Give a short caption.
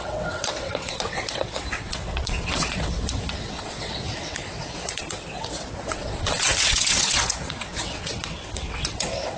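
Plastic piping bag crinkling as it is squeezed, pushing whipped cream out through the nozzle in several separate bursts, with small clicks and rustles between.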